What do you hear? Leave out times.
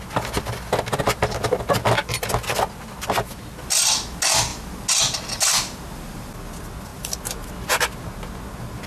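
Small clicks, taps and scrapes of hands handling a thin steel pushrod wire, a micro servo and pliers on a foam and balsa model boat hull.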